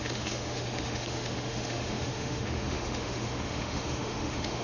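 Sliced potatoes sizzling as they fry in a cast iron skillet on a wood-burning stove, a steady hiss full of fine crackles, with a steady low hum underneath.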